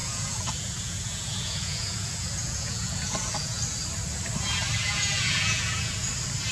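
Outdoor background noise: a steady low rumble with a high hiss, and faint high chirping that grows a little stronger in the second half.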